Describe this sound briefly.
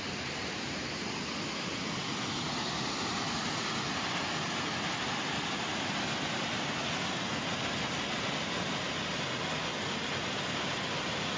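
Rushing water of a gorge river or waterfall.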